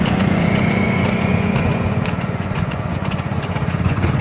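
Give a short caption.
Motorcycle engine running steadily at low speed, with the scattered clop of a buffalo's hooves on the asphalt and the rattle of the buffalo cart.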